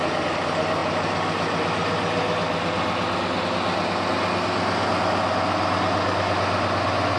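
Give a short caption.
Freightliner Class 70 and Class 66 diesel locomotives pulling a container freight train away.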